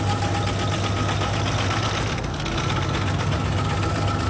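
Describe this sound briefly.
Carlton stump grinder's engine running steadily under load while its spinning cutter wheel grinds into a wood stump. The grinding noise eases off in three short breaks while the engine keeps running.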